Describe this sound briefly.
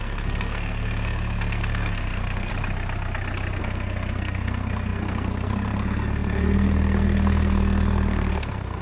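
1981 Volkswagen Rabbit pickup's engine running as the truck backs out of the shop and pulls away.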